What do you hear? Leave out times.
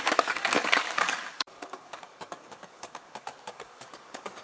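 Skateboard decks clacking and scraping on a slatted wooden bench ledge during double darkslide attempts, two boards flipped upside down, with sharp clatters of boards hitting the wood and the stone paving.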